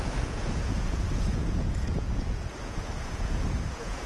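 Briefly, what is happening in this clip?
Sea surf washing and breaking against shoreline rocks, with strong wind buffeting the microphone throughout.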